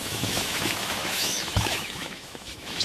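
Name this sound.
footsteps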